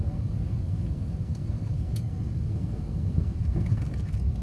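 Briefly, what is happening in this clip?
Inside an airliner cabin during landing: a steady deep rumble of the engines and rushing air.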